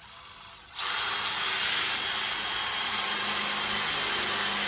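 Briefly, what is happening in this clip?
Cordless drill with a 5/16-inch bit boring through metal.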